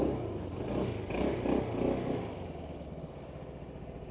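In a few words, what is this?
scooter engine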